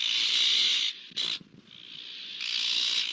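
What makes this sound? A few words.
magpie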